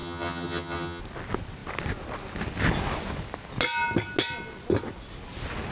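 A lidded metal cooking pot set down on a stone, its lid clanking and ringing three times in quick succession about four seconds in, with a duller knock just after. Footsteps on dry dirt come before it.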